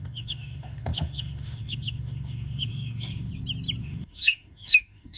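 Two-week-old Cornish cross broiler chicks peeping continuously in short, falling chirps over a steady low hum that stops about three-quarters of the way through. Near the end, four louder falling peeps stand out.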